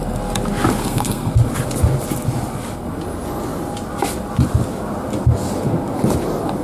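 A domestic cat's footsteps: irregular soft thumps and a few sharp clicks as it walks across a wooden floor and climbs onto a sofa.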